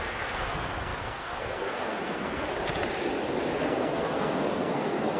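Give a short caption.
Sea waves washing and breaking against shore rocks, a steady rushing noise, with wind buffeting the microphone.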